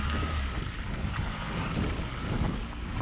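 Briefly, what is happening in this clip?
Chevrolet Prisma 1.4's four-cylinder engine running as the car drives along a muddy dirt track, tyres rolling over the ruts. Wind buffets the microphone throughout.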